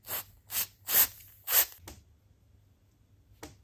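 Aerosol freeze rust-loosener spray hissing in four short bursts in quick succession, with a shorter burst near the end; the spray freezes the rusted grinder parts to break the rust loose.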